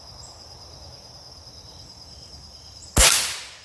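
A single shot from a B3-1 .177 spring-piston air rifle: one sharp crack about three seconds in that dies away over about half a second.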